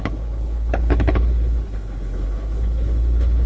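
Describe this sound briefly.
MK-19 40 mm automatic grenade launcher firing repeated short bursts of rapid shots, about ten bursts in all. A vehicle engine rumbles steadily underneath.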